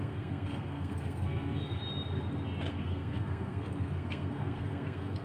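A steady low hum throughout, with a few faint soft rustles and clicks as a fried pitha is pulled apart by hand on paper kitchen tissue.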